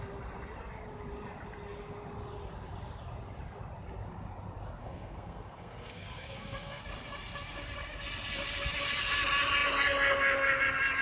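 Mad Shark F1 tunnel-hull RC boat's 2500 kV brushless motor on a 3S battery, whining at speed across the water. The whine is faint and steady at first, then grows loud and higher as the boat runs past close by near the end.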